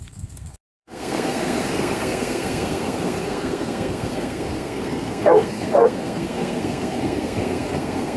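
Two short dog barks about half a second apart, over a steady rushing noise.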